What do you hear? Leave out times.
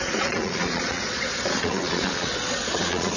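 Automatic three-dimensional transparent-film overwrapping machine running steadily for boxes.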